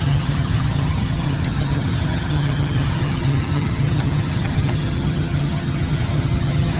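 Steady low rumble with a constant hum from a running engine or motor, with one sharp knock near the end.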